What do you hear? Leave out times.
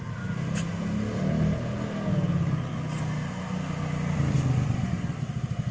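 Lambretta LN 150 automatic scooter's engine running as it is ridden up, getting louder as it comes closer, with a few rises and falls in revs.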